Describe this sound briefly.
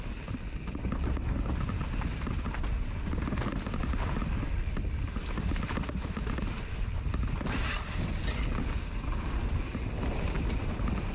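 Mountain bike descending a dirt singletrack: wind buffeting the mounted camera's microphone over the rumble and rattle of the tyres and bike on the rough trail.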